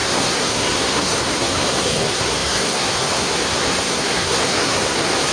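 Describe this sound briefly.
Grout-cleaning equipment running on bathroom tile: a steady, unbroken rushing hiss of spraying water.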